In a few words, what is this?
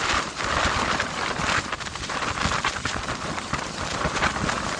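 wind and water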